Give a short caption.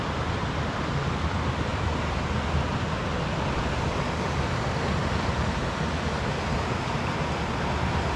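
Flowing water rushing steadily, an even hiss with no breaks or rhythm.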